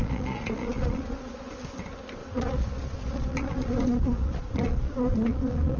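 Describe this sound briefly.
Honeybees buzzing around open hives, a steady hum with individual bees swelling and fading as they fly close past. A few light knocks are heard among the buzzing.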